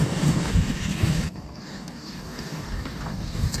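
Wind buffeting the camera microphone over open water, with a low steady rumble; louder for the first second and a half, then quieter.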